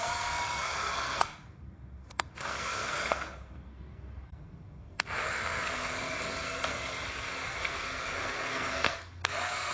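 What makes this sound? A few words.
toy car motor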